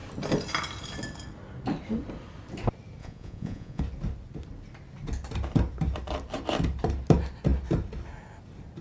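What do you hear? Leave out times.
Small hands pressing graham cracker crumbs into a glass pie dish: a run of soft pats and taps, with light clinks of fingers on the glass.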